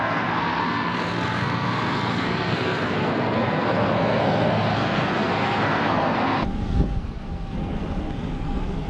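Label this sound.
engine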